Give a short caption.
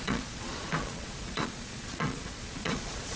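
3D-printed Large Easy Build Clock (SP4B), a weight-driven pendulum clock, ticking steadily.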